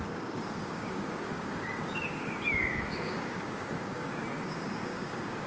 Soundscapes > Nature
Forest ambience 01
Stereo recording of forest with birds and cars in the background.